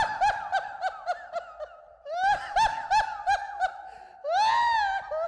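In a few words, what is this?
laughter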